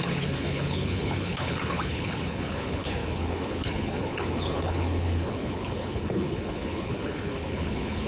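Scattered clinks and taps of metal ladles and tongs against pots and containers over a steady low rumble, with one sharper knock about six seconds in.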